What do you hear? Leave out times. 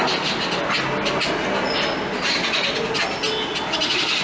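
Jungle babblers and a common myna calling.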